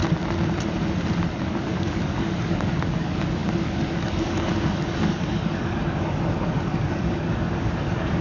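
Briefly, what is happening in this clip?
Cabin noise of a Ryanair Boeing 737-800 landing: a steady engine and airflow rumble.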